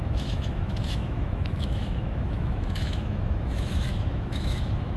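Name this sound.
footsteps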